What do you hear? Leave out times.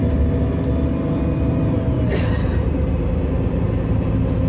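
City bus driving, heard from inside: a steady engine and road rumble.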